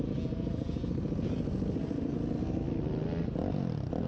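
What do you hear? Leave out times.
Piranha P190 pit bike's single-cylinder four-stroke engine running steadily at low revs.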